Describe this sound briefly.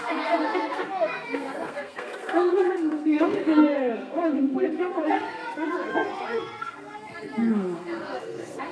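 A group of children's voices chattering and calling out over one another, high-pitched and overlapping throughout.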